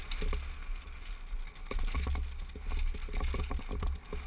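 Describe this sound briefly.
Downhill mountain bike descending a rough dirt trail, heard from a helmet-mounted camera: wind buffeting the microphone as a steady low rumble, with frequent rattles and knocks from the bike over stones and roots.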